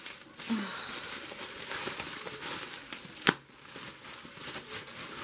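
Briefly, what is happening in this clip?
Plastic bubble wrap crinkling and crackling as it is unwrapped by hand.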